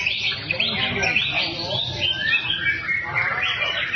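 Many caged songbirds singing and chirping at once in a loud, dense chorus of overlapping calls.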